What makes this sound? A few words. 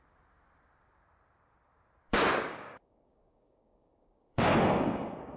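firework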